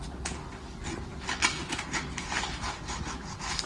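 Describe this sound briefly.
Brave GK Venom goalkeeper glove, latex palm and fabric cuff, being worked onto a hand: faint, scattered rustling and rubbing of latex and fabric against skin, with small sharp ticks.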